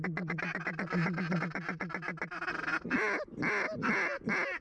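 A duck call blown to lure mallards: a fast, even chatter of about ten notes a second at one pitch, then about six louder, spaced quacks sliding down in pitch in the last two seconds.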